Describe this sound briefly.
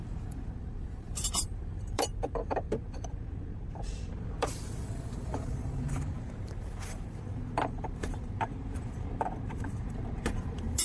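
Gas hissing from the brass refrigerant fitting of an under-dash truck air-conditioning evaporator.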